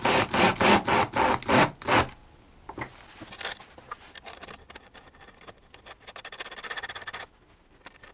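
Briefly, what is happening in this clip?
A small screw being driven into plywood with a driver bit.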